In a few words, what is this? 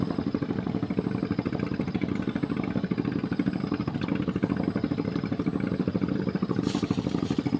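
engine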